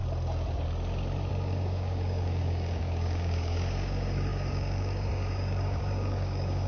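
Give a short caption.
Farmall 450 tractor engine running steadily under load, a deep engine hum.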